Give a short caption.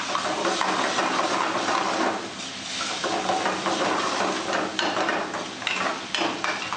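A steel ladle scraping and clanking against a kadhai wok as chicken curry is stirred and fried over a gas flame, with sizzling throughout. A steady low hum runs underneath.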